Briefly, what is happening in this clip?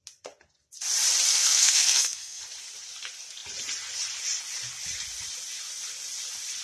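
Onion dropped into hot oil with fried cumin in a steel kadai.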